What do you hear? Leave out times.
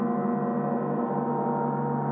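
A gong sounding continuously in a gong bath.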